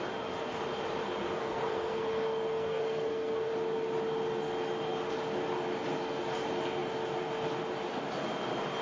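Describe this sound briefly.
Whirlpool tub running: the steady hum of its pump with the rush of bubbling water from the jets.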